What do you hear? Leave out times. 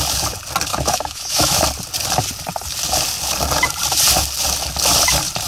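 Footsteps crunching through dry fallen leaves while a metal detector's search coil is swept over the leaf litter, rustling it. Short, faint beeps from the detector come through now and then.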